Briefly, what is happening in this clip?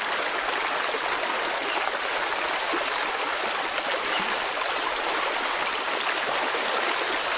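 Shallow stream running over stones: a steady babble of flowing water.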